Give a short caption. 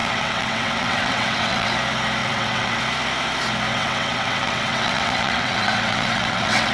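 Engine of an old crawler loader running steadily at low revs, with a few light clicks.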